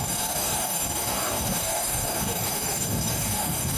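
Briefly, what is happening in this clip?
Station platform departure bell.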